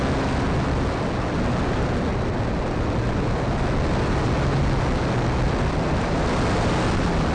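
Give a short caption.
Model airplane's motor and propeller droning under heavy wind rush on an onboard camera.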